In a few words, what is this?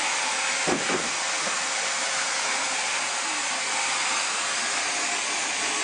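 vacuum cleaner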